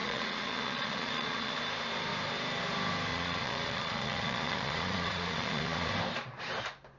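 Electric drill running steadily with a constant whine as it bores into a wooden slat, stopping about six seconds in, then a brief second burst of the drill just after.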